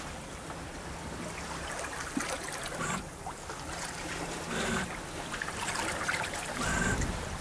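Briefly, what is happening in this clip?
Water rushing and splashing along the hull of a sailing yacht under sail, with wind, a faint steady low hum and a few small knocks and creaks from the boat.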